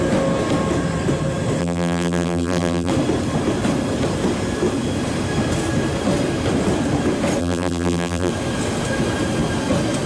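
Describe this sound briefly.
JR 381 series tilting electric train running past, its wheels rumbling and clattering over the rail joints.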